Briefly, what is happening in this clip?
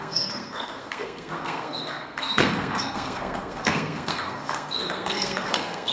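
Table tennis rally.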